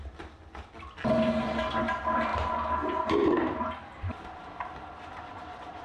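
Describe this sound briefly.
Rubber-gloved hands wiping and scrubbing a toilet with a cloth.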